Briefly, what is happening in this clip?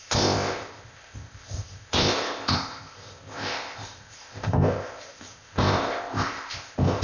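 Heavy blows against an old house wall as it is being busted through.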